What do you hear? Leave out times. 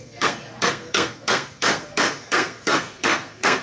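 Hammer driving a nail into a wooden bed slat: one blow, a short pause.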